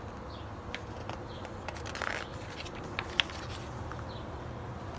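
Pages of a hardcover picture book being handled and turned: a soft paper rustle about two seconds in and a few small clicks, the sharpest a little after three seconds, over a steady low hum.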